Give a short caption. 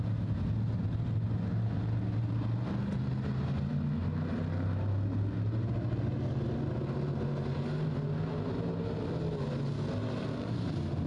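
Street stock race cars' engines running in a pack around a dirt oval.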